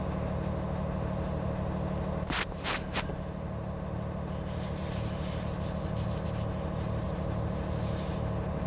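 Steady low hum of an idling engine, with three sharp knocks close together about two to two and a half seconds in. Faint rubbing of a rag wiping a metal jack foot pad.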